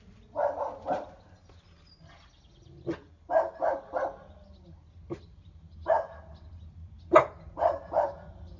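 A dog barking in short runs of two or three barks, with single barks between and a few sharp clicks or knocks.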